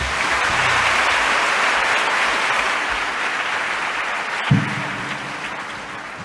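Audience applauding, rising just after the start and then slowly fading away. About two-thirds of the way through, a single thump followed by a brief low hum.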